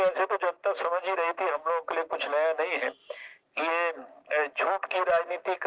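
Only speech: a man speaking Hindi into a handheld microphone, with short pauses between phrases.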